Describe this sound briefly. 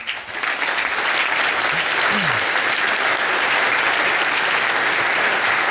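Audience applauding.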